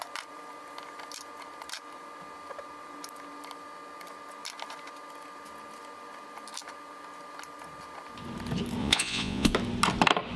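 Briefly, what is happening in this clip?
Scattered light metal clicks and taps from prying the locking pins out of a golf cart limited-slip differential carrier with a screwdriver.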